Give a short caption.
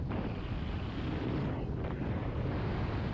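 A snowboard hissing through powder snow at speed, mixed with wind rushing over the camera microphone.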